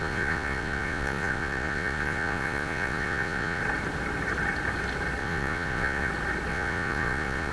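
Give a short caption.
Water from a small pond waterfall splashing steadily into a koi pond, a constant even rush.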